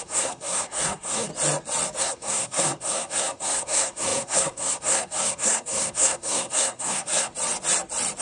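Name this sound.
handsaw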